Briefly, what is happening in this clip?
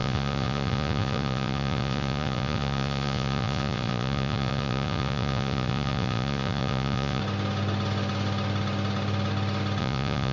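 Super 8 film projector running, a steady mechanical hum and whirr with no change in pitch or level.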